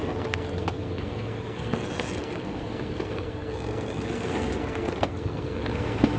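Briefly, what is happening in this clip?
Wind and sea noise on the deck of a sailing ship under way, with a faint steady hum underneath.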